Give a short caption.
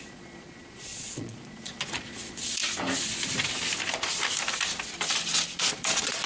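Sheets of paper rustling and flicking as they are leafed through and shuffled on a desk, a run of quick crisp rustles, over a steady faint high tone in the room noise.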